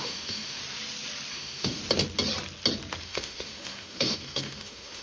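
Minced pork sizzling in hot oil in an iron wok while a metal ladle scrapes and turns it in irregular strokes, the meat being stir-fried over medium heat to render out its fat and water.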